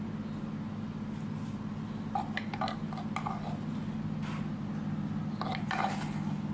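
A few light clicks and taps in two short clusters, about two and a half and six seconds in, over a steady low hum.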